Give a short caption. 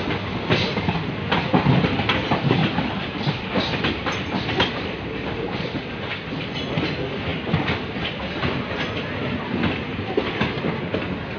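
Indian Railways passenger train running, heard from an open coach doorway.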